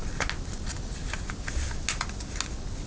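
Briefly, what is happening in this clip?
A sheet of printed paper being folded and creased by hand for origami: scattered crinkles, scrapes and short clicks of paper and fingertips, over a low steady hum.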